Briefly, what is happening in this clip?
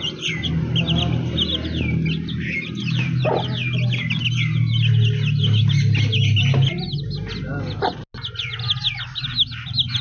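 Aseel chicks peeping almost without pause as they feed, many short high chirps that slide downward.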